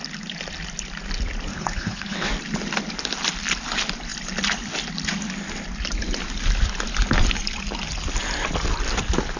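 Hiking boots stepping across wet logs lying in bog water: scattered knocks of boots on wood with trickling, sloshing water, and one sharper knock about seven and a half seconds in.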